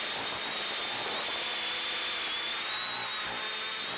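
X550AIOP quadcopter's electric motors and propellers whining in flight, several high tones that drift up and down together over a steady hiss, as carried on the FPV downlink.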